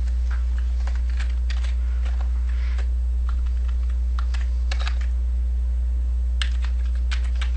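Computer keyboard keys tapped in a few short bursts of clicks, over a steady low electrical hum.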